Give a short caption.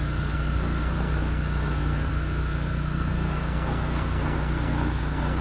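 Gas pressure washer's small engine running at a steady speed, with the steady hiss of the water spray over it.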